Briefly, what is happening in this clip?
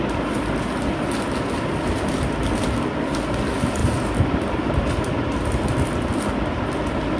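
Steady low rumble and hiss of background noise, with a few brief crinkles of plastic packaging being handled, mostly in the later part.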